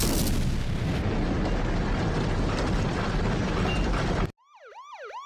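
A loud, rough roaring rumble cuts off abruptly about four seconds in. An emergency-vehicle siren in a fast yelp, about three wails a second, then fades in and grows louder.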